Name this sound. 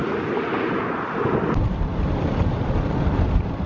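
car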